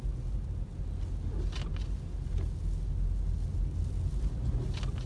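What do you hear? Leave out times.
Steady low rumble of a car's engine and tyres driving on a snow-covered road, heard from inside the moving car, with a few faint scattered clicks.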